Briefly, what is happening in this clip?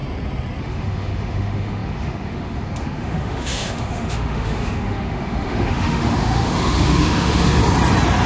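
City buses pulling away from a bus stop.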